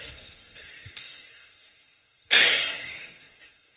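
A single audible sigh, a breath out into the microphone, about two and a half seconds in, fading away over about a second, against near silence.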